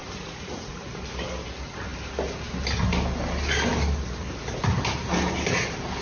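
Kitchen stove sounds: a steady hiss from lit gas burners and chicken frying in a wok, with a few sharp clinks of a metal ladle against a pot in the second half.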